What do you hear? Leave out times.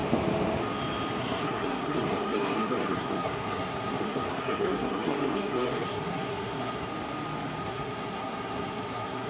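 Electric trains in a station: the hum and rumble of a train's traction motors as it runs in and slows.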